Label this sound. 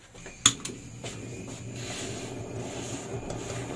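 blowtorch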